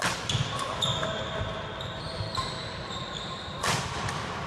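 Badminton rackets striking a shuttlecock during a smash-and-drop drill: several sharp smacks, the loudest a little before the end.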